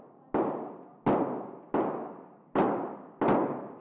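Glock 17 9mm pistol fired six times at a steady pace, about one shot every 0.7 seconds, each shot ringing out and decaying in the echo of an indoor range.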